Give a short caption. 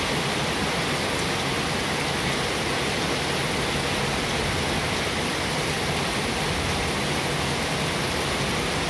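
A steady, even rushing hiss that does not change, with no separate sounds in it.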